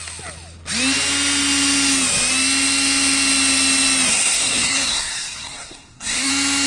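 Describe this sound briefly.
Makita 18V cordless drill boring bolt holes through a boat's fiberglass deck for a rod holder, in three long runs with short pauses between. The motor's whine dips in pitch each time the bit bites under load.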